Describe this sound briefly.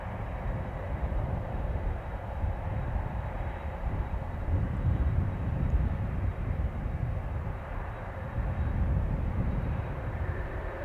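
Boeing 767 jet engines running steadily at idle, heard at a distance as a continuous low rumble with a hiss above it and a faint steady whine.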